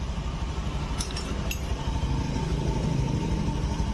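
Honda Scoopy scooter's single-cylinder engine idling steadily on a test run after repair of its rough, noisy running, a fault the mechanic traces to the cam chain. A few light metallic clinks come about a second in.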